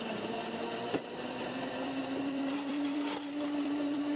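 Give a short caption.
Commercial countertop blender in a sound enclosure running a preset program, crushing ice and fruit for a smoothie.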